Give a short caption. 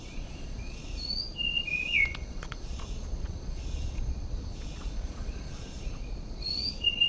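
Rainforest ambience.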